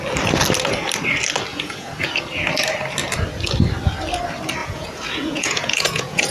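Cats chewing and biting food, a run of irregular small crunches and mouth clicks.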